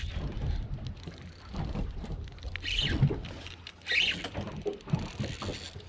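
Wind buffeting the microphone and water moving around a small boat, in an irregular low rumble, with four short higher-pitched bursts.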